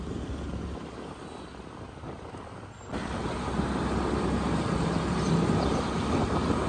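Steady engine and road noise of a vehicle on the move, with a low rumble. About three seconds in it switches abruptly to a louder, rumbling stretch.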